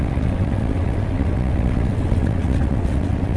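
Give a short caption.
Car running steadily, its engine and road rumble heard from inside the cabin as a constant low hum.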